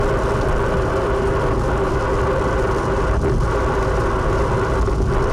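A car's engine and road noise, heard from inside the cabin while driving. The sound is loud and steady throughout.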